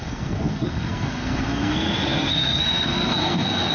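Winch hauling a Toyota Land Cruiser Prado through deep mud, with the engine rumbling underneath. The winch whine rises and then holds steady, and a thin high whine joins about two seconds in.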